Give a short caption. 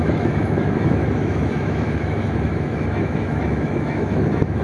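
A boat engine running steadily, a constant low rumble with no change in pace.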